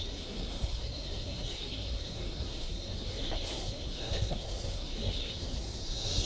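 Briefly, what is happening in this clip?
Outdoor background: a steady low rumble under a steady high insect drone.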